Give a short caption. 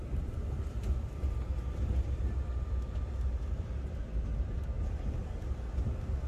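Airliner cabin noise as the aircraft rolls along the ground: a steady low rumble with a constant engine whine.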